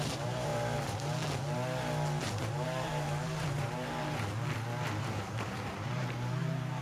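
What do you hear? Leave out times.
Gas string trimmer engine running under load, its pitch rising and falling as it cuts grass.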